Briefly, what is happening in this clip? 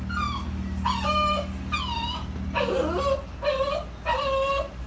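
Puppies whining and yipping as they play-wrestle: about a dozen short high-pitched calls, many dropping in pitch.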